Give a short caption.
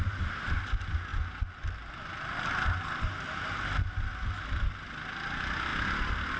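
Go-kart running hard around an indoor track, its motor note rising and falling with speed through the corners, over a heavy, choppy rumble of wind and vibration on the onboard camera's microphone.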